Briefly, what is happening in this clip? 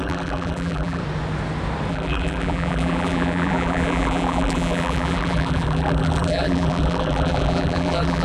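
Street traffic: vehicle engines running and passing.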